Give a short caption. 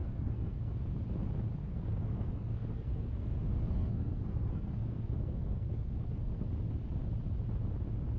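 Steady wind buffeting the microphone and water rushing along the hull of a 1998 Sea Ray 330 Sundancer cruising under way, over a low steady drone.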